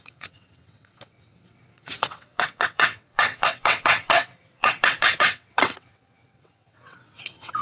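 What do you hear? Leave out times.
A large knife striking repeatedly through fish on a wooden chopping block in three quick runs of strokes.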